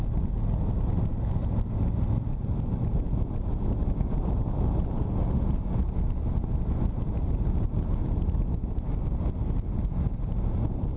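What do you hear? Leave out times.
Motorcycle engine running at a steady cruising pace, heard from on board the bike.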